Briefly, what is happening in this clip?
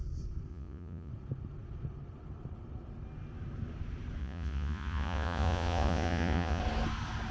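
Street traffic: a motor vehicle passes close by.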